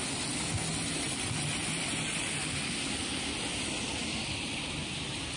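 Spring water rushing and splashing over mossy rocks in a steady churning flow, with two brief soft knocks, one about half a second in and one just under one and a half seconds in.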